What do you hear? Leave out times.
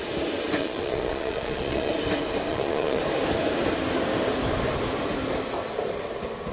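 SNCF TGV Duplex double-deck high-speed train passing close by, with a steady rolling noise of its wheels on the rails.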